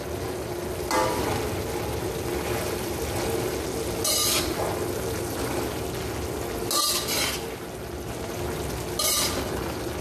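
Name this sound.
stir-frying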